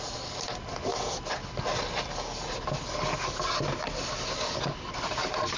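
Heavy paper being wrapped around a chipboard box and rubbed down by hand: soft rubbing and rustling with scattered light taps and crackles, the sharpest tap near the start.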